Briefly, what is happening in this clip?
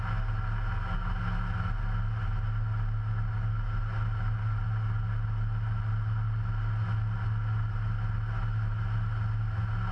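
Ikarus C42 ultralight's 100 hp Rotax 912 ULS flat-four engine and propeller running steadily in flight, a constant even drone.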